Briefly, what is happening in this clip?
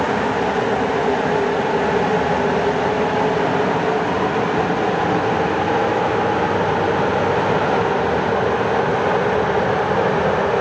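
HŽ Cargo electric locomotive running slowly past at close range.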